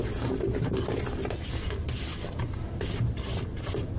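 Silicone spatula scraping and folding thick sponge-cake batter around a stainless steel bowl, in quick repeated strokes several times a second, as the flour is worked in.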